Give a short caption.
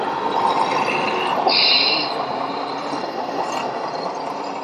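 Radio-controlled scale model trucks driving, a steady mechanical running noise over the general din of a busy hall.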